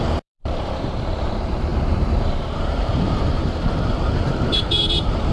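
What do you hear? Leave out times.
Motorcycle running along at road speed with steady wind rush over the microphone.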